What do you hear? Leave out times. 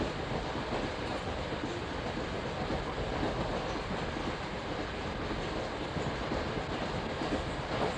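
New Jersey Transit commuter train running along the track, heard from inside the passenger car: a steady rumble and rattle of the moving coach and its wheels on the rails.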